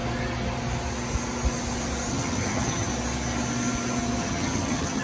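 Lathe running steadily, spinning a large UHMW plastic workpiece: an even machine hum with a constant low drone. Two small ticks come just under one and a half seconds in.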